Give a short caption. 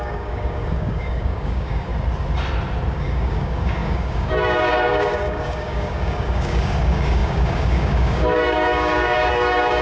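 Diesel locomotive horn sounding a series of blasts over the low rumble of four light CSX diesel locomotives running in reverse towards a grade crossing; the final blast is the longest, held as the engines reach the crossing.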